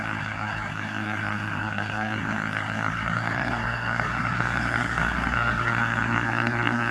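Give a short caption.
Tractor engine running steadily: a low even drone with a higher whine above it, slowly getting louder.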